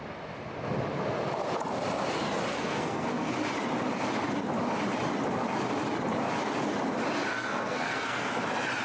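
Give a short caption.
Passenger train hauled by a red SBB Cargo electric locomotive passing through the station at speed: a loud rush of wheels on rail with rapid clickety-clack over the rail joints.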